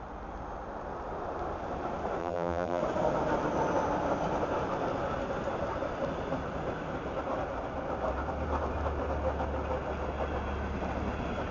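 Electric commuter train approaching and running past at speed: a rising rush of wheels on rails, loudest about two and a half seconds in, then a steady rumble with rapid clacks over the rail joints as the cars go by.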